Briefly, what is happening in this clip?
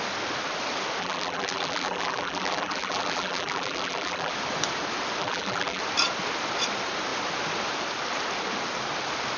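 Stream water rushing steadily.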